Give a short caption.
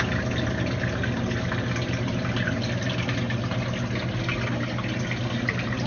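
Fish tank's water circulation running: steady trickling water with small drips over a low steady hum.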